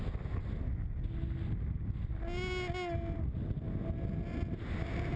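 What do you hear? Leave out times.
Wind rushing over a helmet-camera microphone in skydiving freefall, a loud steady buffeting.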